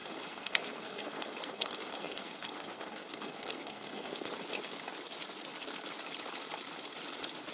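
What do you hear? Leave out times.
Light rain falling on foliage.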